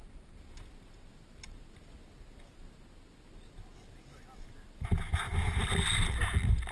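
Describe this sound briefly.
A dirt bike crashing into a tree in the scrub.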